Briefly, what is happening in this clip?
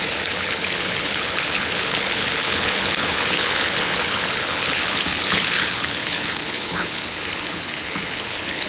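Starchy pasta water and butter simmering and sizzling in a frying pan around spaghetti as the pasta finishes cooking.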